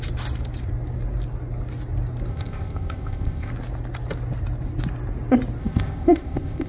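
A young squirrel's small clicks and light ticks at a feeding syringe, then its claws skittering on a wooden floor as it scrambles away, with a sharp knock about five seconds in and a few softer knocks after. A steady low hum runs underneath.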